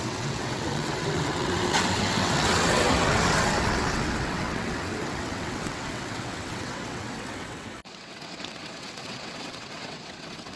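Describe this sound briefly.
Road traffic on a rain-wet street.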